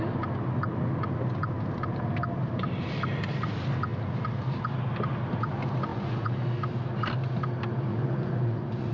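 Car engine and road noise droning steadily inside the cabin, with the turn indicator ticking evenly about three times a second as the car turns.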